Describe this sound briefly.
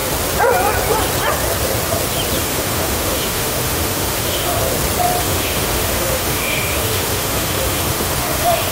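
Rural evening ambience.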